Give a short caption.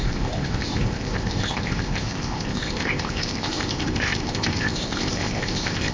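Small garden pond fountain trickling, with a steady patter of splashes and drips.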